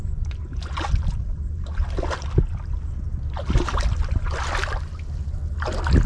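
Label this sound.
footsteps in water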